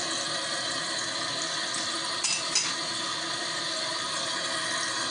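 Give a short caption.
Kitchen tap running in a steady stream into a stainless steel bowl in a metal sink, splashing over parboiled chicken pieces being rinsed by hand in cold water.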